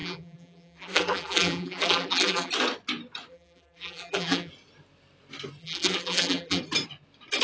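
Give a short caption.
JCB tracked excavator digging stony mud: the steel bucket scrapes and clatters against gravel and soil in irregular bursts, over the steady low hum of its diesel engine.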